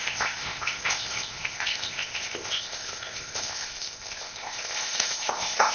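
Garlic cloves frying with mustard seeds and spices in hot coconut oil in a nonstick kadai: a steady sizzle with scattered sharp crackles and pops. Near the end a spatula stirs the pan and the sizzle grows louder.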